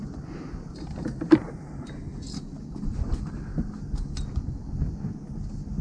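Scattered knocks and clicks of gear being handled on a small fishing boat, the sharpest about one and a half seconds in, over a low steady rumble.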